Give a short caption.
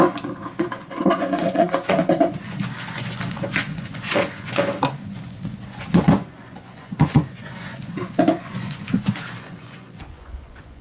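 Intermittent knocks, taps and rustling of hand work as an undermount sink is pushed up into place under a granite countertop and pressed down.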